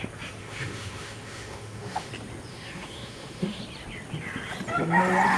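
Rural outdoor ambience with several small birds chirping in quick rising and falling notes, busiest in the middle. A brief pitched call near the end.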